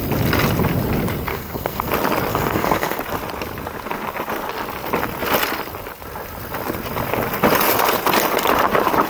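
Mountain bike descending a trail: tyres rolling over leaf litter and dirt, with the bike rattling and clicking over bumps. It gets louder and rougher near the end as the trail turns to loose rock and gravel.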